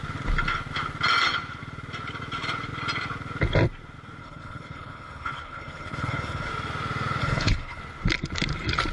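Motorcycle engine running steadily as the bike rides a rough dirt road. Loud knocks come about a third of the way in and again near the end, followed by a quick cluster of smaller knocks, from the bike jolting over the uneven surface.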